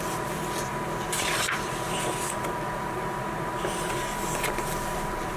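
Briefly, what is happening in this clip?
Pages of a large softcover book being turned by hand.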